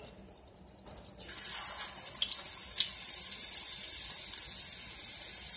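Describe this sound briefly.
Shell-on shrimp deep-frying in a pot of hot oil: a steady sizzle with scattered crackling pops.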